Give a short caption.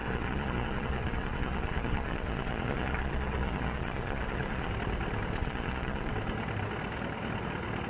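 Tow boat's engine idling steadily, a low continuous hum, while the skier in the water gets ready.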